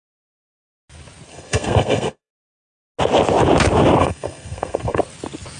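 Rubbing and knocking from a phone being handled close to its microphone, with the audio dropping out to dead silence at the start and again for about a second in the middle, as a live stream's connection breaks up.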